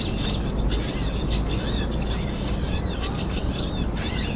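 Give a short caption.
Sunbirds chirping: a steady string of short, high chirps from several birds.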